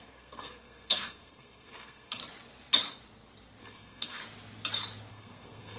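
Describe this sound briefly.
Metal spatula scraping and clanking against a steel wok, about ten sharp strokes at irregular intervals, as chicken giblets and holy basil are stir-fried. A steady sizzle of frying runs underneath.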